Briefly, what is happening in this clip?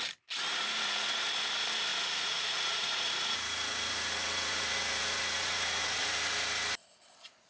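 Cordless power drill turning a spade bit through a pine board.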